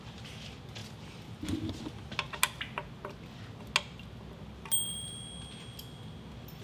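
A few sharp light clicks and clinks, then a bright ringing chime-like tone that starts suddenly and holds for about two seconds.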